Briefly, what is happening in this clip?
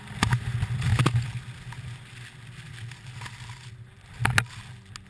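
Tuned 2008 Ski-Doo Summit 800 cc two-stroke snowmobile engine under way in deep powder.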